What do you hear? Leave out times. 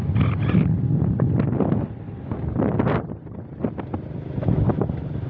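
Wind buffeting the microphone of a phone riding on a moving motorbike, in uneven gusts over a low, continuous rumble.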